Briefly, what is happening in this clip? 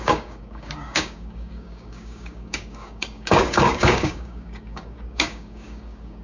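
Sharp plastic clicks and knocks as the white plastic end piece of a Toyota Prius hybrid battery pack is worked loose from the cell stack.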